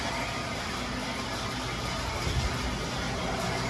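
Steady low machine hum with a droning tone, running through the garage, and a brief low bump about two and a half seconds in.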